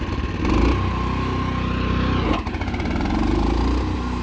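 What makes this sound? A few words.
sawmill engine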